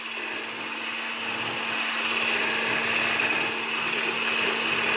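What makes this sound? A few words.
hand blender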